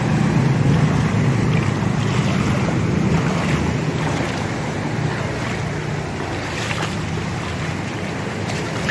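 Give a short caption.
Wading through street floodwater: water sloshing and splashing continuously.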